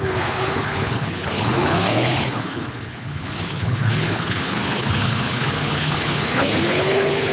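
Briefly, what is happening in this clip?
Several V8 demolition derby cars revving hard, engine pitch repeatedly rising and falling as they accelerate and back off, with a few sharp crashes of metal as cars collide.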